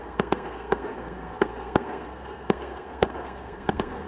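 Fireworks display going off: an irregular string of sharp bangs, about two or three a second, over a steady rumbling background.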